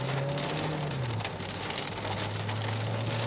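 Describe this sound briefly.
Hail and heavy rain pelting a car's roof and windows, heard from inside the cabin as a dense, rapid patter of hits over a steady low drone.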